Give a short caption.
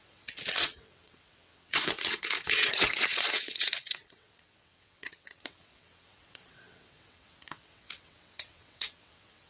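Trading-card packaging and cards being handled: a short crinkling rustle.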